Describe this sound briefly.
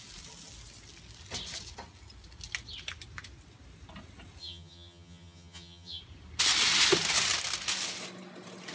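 Beef roast sizzling on a charcoal kettle grill, with steel tongs clicking and clinking against the grate and meat.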